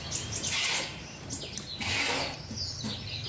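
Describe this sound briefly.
Many small cage birds chirping with short, high calls.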